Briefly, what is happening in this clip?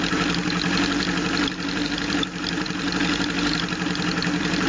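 Kawasaki 750RS (Z2) air-cooled inline-four idling steadily through a period Yoshimura exhaust.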